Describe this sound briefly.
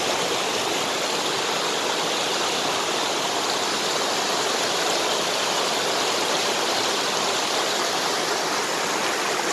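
Steady rush of stream water running over rocks, an even, unbroken hiss at a constant level.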